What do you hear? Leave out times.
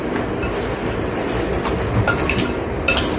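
A handful of light, separate clinks and taps of a metal spoon against a glass mixing bowl.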